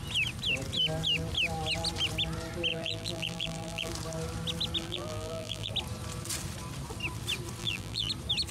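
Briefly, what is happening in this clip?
A clutch of ducklings peeping.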